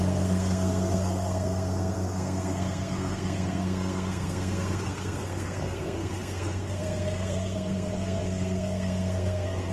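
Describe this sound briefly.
Rice combine harvester running while it cuts and threshes the crop. The engine drones steadily.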